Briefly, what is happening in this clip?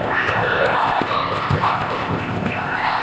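Basketball game on a hardwood court.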